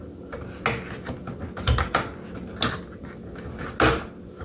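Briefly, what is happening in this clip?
Screwdriver turning a screw out of the plastic back housing of a Sony Bluetooth soundbar: irregular small clicks and taps.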